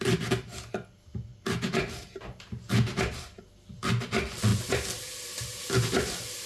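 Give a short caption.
A knife chopping leeks on a wooden cutting board.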